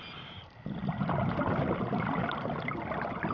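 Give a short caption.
Scuba diver breathing through a regulator underwater.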